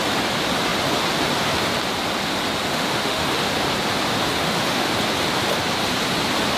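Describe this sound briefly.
Steady rushing of a swollen, fast-flowing river in flood.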